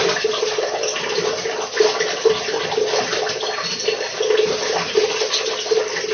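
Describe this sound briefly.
Water running steadily as a Bradford White gas water heater drains through a hose from its drain valve. It is a slow drain, which the installer suspects may be partly plugged.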